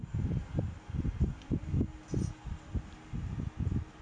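Wind buffeting the microphone: irregular gusts of low rumble, with a faint steady hum underneath.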